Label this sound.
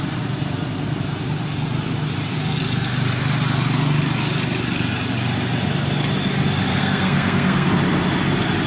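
vehicle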